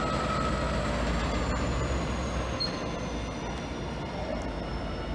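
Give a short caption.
A diesel-hauled passenger train moving along a station platform, its wheels giving a steady high squeal over the low rumble of the locomotive.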